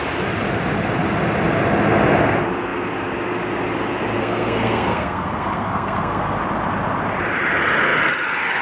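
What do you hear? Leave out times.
Road traffic on a highway: cars and trucks driving past, the rushing tyre and engine noise swelling and fading as each vehicle goes by, several times over.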